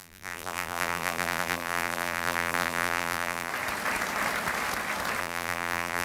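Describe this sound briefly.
A large audience applauding.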